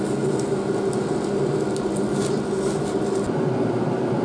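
Electric hot knife melting through styrofoam: a faint, irregular crackle and sizzle as the hot tip sinks into the foam, over a steady low hum in the room.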